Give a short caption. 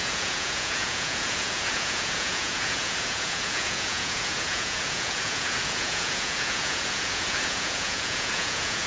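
Steady cabin noise of a Cessna P210 Silver Eagle in flight: its Rolls-Royce turboprop and the slipstream blend into one even hiss at an unchanging level.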